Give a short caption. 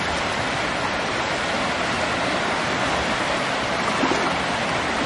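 Steady rush of ocean surf.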